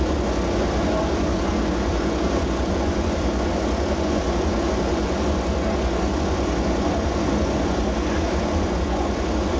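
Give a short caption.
Engine of a truck-mounted vacuum unit running at a constant speed, a steady drone with a deep hum underneath.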